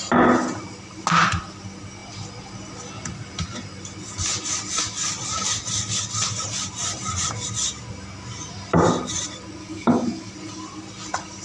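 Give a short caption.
Metal spatula scraping and tapping on a tawa griddle with a paratha cooking dry on it, no oil yet. Spells of light scraping are broken by about ten sharp knocks scattered through, under a faint steady hum.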